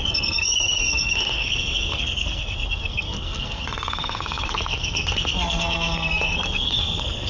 United States Minor Outlying Islands - Laysan albatross dancing ...
Laysan albatross ... Sand Island ... Midway Atoll ... birds giving it the full display ... sky moos ... whistles ... whinnies ... preens ... flicks ... yaps ... snaps ... clappering ... open lavalier mics ... not yet light so calls from bonin petrels ... warm with a slight breeze ...
13 March 2012